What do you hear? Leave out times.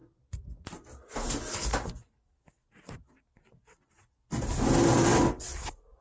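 Handling noise on the recording device's microphone: scattered small clicks and two longer rubbing scrapes.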